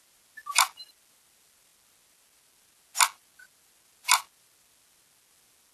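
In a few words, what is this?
mouse click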